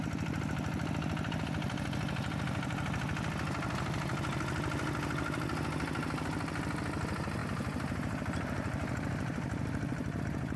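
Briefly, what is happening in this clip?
Single-cylinder diesel engine of a two-wheel walking tractor running steadily under load as it drags a leveling board through flooded paddy mud.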